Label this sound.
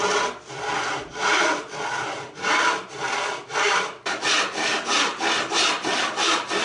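handsaw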